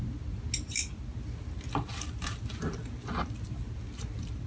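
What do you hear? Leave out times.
Forks shredding a tender smoked chuck roast on a plastic cutting board: scattered light clicks and scrapes of the tines against the board, with soft tearing of the meat.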